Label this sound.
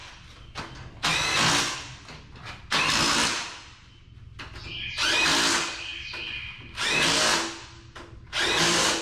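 drill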